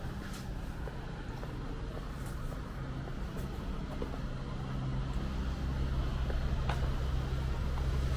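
City street ambience with a motor vehicle's engine running close by, a steady low hum that grows louder in the second half, with a few faint clicks.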